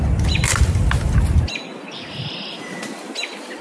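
Old rusty hand pruners snipping through thick Limelight hydrangea stems: a sharp snap about two-thirds of a second in, a smaller click just after, and a faint one near the end. Wind rumbles on the microphone for the first second and a half.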